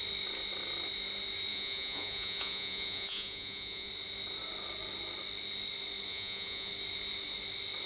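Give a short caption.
Steady, high-pitched chorus of calling frogs.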